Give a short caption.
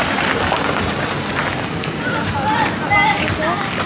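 Outdoor street ambience.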